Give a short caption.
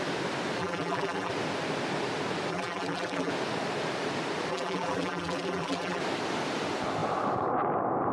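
Mountain stream water rushing over rocks, a steady hiss.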